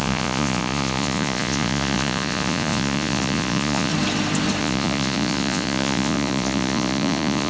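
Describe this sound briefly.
Aquarium filter pump running steadily, a low even hum with a haze of moving water over it.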